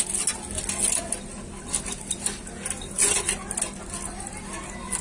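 Wood fire crackling in a mud cooking stove: irregular sharp pops and snaps, with a louder snap about three seconds in.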